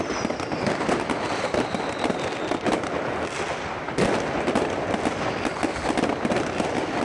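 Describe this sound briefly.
Dense fireworks and firecrackers going off on all sides: a continuous barrage of bangs, pops and crackling.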